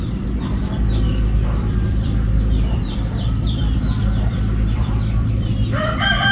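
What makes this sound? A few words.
rooster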